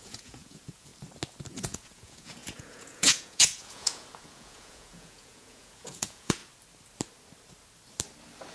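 Irregular sharp clicks and taps of small hard objects being handled, with two louder clicks close together about three seconds in.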